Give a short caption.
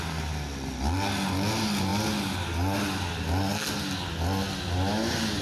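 Two-stroke brushcutter engine cutting weeds.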